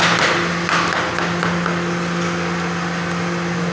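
Kitchen knife chopping cucumber on a plastic cutting board: quick knocks of the blade on the board, about four a second, stopping about two seconds in. A steady low hum runs underneath.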